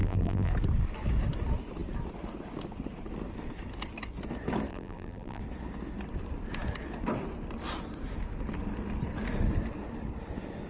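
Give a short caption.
A mountain bike ridden over a dirt track, heard from a handlebar camera: an irregular low rumble and buffeting from the tyres and air on the microphone, with scattered short clicks and rattles from the bike over the rough ground.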